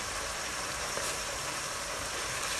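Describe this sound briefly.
Chicken and mushroom sauce bubbling in a non-stick wok over a gas flame, a steady hiss, while a wooden spatula stirs in cornstarch solution to thicken it, with a few faint scrapes.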